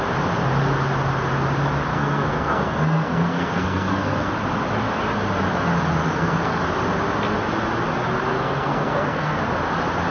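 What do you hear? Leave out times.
Steady street traffic noise, a continuous rumble and hiss of vehicles and engines.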